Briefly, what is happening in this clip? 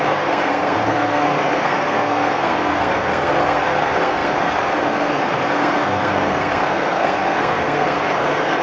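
Engine and suction pump of a tin-mining suction boat running steadily at high volume, a dense, unbroken mechanical drone with a few fixed tones in it.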